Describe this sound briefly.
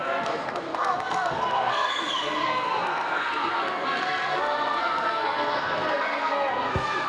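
Crowd of spectators shouting and cheering on fighters at a full-contact karate bout, many voices overlapping.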